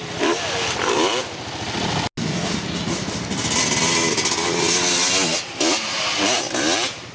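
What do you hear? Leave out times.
An engine running steadily.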